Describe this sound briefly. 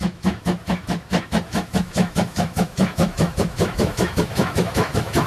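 C12-class 2-6-2 tank steam locomotive starting a train: a loud steam hiss from its open cylinder drain cocks over slow exhaust beats and low rumbles.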